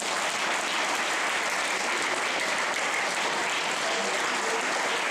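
Audience applauding. The clapping starts suddenly and keeps up steadily.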